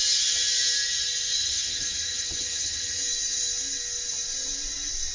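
Refrigerant rushing through a just-opened valve and hose into an evacuated recovery tank: a loud, steady, high-pitched hiss as the system's charge flows across under its own pressure. A faint steady hum lies beneath it, with a light click about two and a half seconds in.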